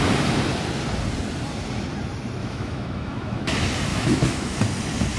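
Sea waves breaking on a sandy beach: a steady rush of surf that ebbs, then swells up again suddenly about three and a half seconds in.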